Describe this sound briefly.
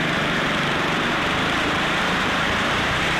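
Racing lawn mower's small engine running loud and steady close by while its rear tire spins on asphalt in a burnout.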